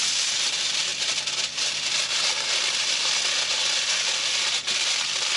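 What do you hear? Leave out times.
Aluminium foil crinkling and crackling as it is folded and scrunched by hand around a potato.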